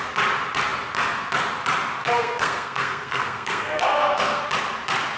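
Two basketballs dribbled together on a hardwood gym floor: even, echoing bounces about two and a half times a second. A brief pitched sound rises over the bouncing about three and a half seconds in.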